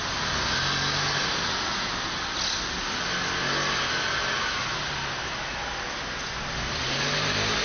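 Road traffic in a town: a steady hum of cars, swelling three times as vehicles pass.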